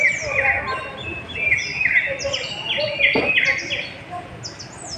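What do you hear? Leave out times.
A chorus of many birds chirping and chattering together, short sweeping calls overlapping without pause.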